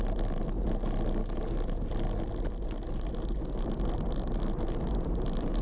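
Wind rumbling on a camera microphone that has no wind suppression, during a bicycle ride: a steady, loud low roar broken by frequent short clicks and knocks.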